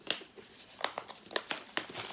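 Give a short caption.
Plastic shrink wrap on a trading-card box crinkling and tearing as it is picked at and pulled off, in irregular crackles.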